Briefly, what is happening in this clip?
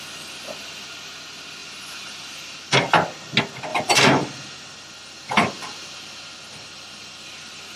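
A steel bar clanking against a sheet-metal vehicle floor as it is handled and set down.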